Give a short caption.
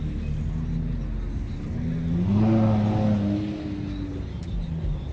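Car engines driving past at low speed, with a steady low rumble.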